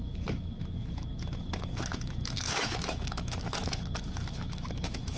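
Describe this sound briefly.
Trading card pack wrapper crinkling and being torn open.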